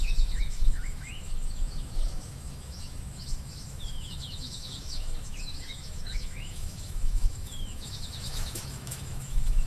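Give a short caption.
Birds chirping and trilling over and over, in short sweeping calls, over a low rumble and a steady high-pitched whine.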